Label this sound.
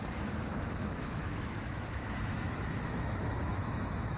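aircraft engine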